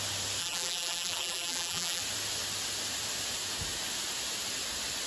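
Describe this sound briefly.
Small waterfall and rocky creek rushing steadily, a constant even hiss of falling and tumbling water.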